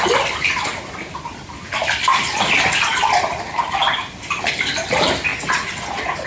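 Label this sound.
bath water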